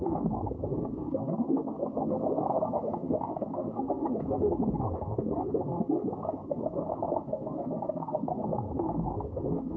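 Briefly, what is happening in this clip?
Underwater bubbling: a continuous stream of bubbles heard as many small glugs and quick pitch sweeps, muffled and dull, with no highs.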